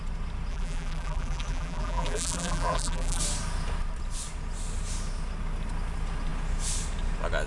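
Heavy vehicle's engine running with a steady low drone, heard from inside the cab as it creeps slowly down a ramp onto a river ferry, with several short hisses through it.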